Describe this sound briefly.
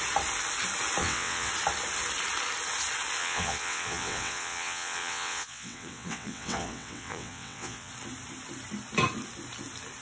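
Tuna and boiled potato frying in oil in a coated frying pan, sizzling steadily while a metal spoon stirs and scrapes with many small clicks.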